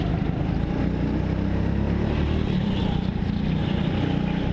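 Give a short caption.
Racing go-kart engines running hard at speed, their pitch rising and falling as the karts accelerate out of corners and ease off into them.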